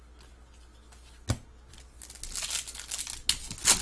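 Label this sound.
card pack wrapper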